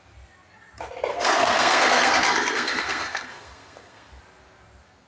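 Electric sewing machine stitching a straight seam through blouse fabric in one run of about three seconds. It starts just over half a second in, then slows and stops.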